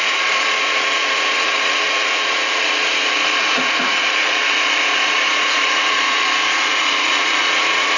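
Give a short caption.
Bosch 1600 W electric meat grinder running steadily with an even motor whine, grinding tomatoes pressed down through its feed tube.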